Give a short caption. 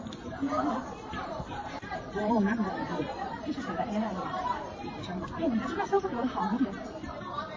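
Indistinct chatter of several people talking over one another, heard from a distance.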